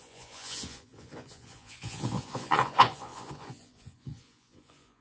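Baseball cards and pack wrappers being handled: rustling and crinkling, with a louder flurry about two to three seconds in.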